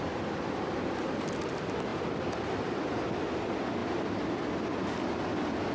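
Steady rush of creek water flowing over rocks.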